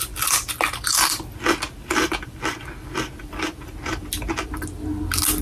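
Lay's Limón potato chips being bitten and chewed: irregular crisp crunches, with a sharper fresh bite near the end.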